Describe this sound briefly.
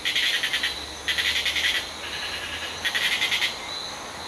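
Caribbean night chorus of insects and frogs.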